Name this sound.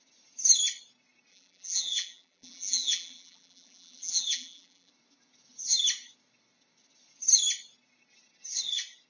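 flying squirrel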